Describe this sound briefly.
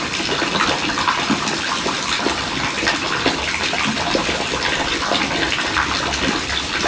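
Running water: a steady rush with many small splashes.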